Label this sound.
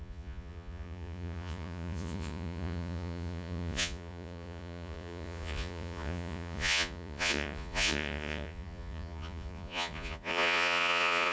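drill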